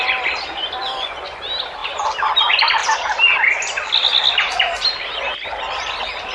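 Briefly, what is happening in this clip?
A chorus of several birds chirping and trilling, with many short calls overlapping.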